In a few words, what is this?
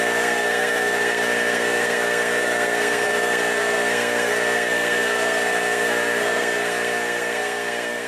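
generator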